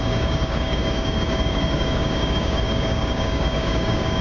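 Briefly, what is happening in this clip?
Steady helicopter cabin noise in flight: an even rushing drone of rotor and engine with a constant high whine, unchanging throughout.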